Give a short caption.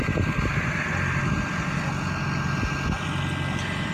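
Farm tractor diesel engine running steadily while a front loader with a bale grab handles wrapped round bales.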